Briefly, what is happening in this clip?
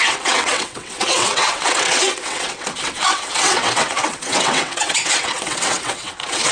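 Long inflated latex modelling balloon being twisted and handled close to the microphone: continuous squeaking and rubbing of the rubber.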